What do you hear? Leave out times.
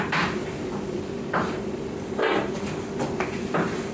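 Chalk writing on a blackboard: a string of short, irregular taps and scratches as symbols are written, a dozen or so strokes with uneven gaps between them.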